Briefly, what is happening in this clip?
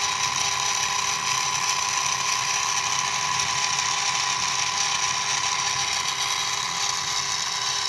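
Mini milling machine with a 1/8 inch end mill cutting a slot in aluminum.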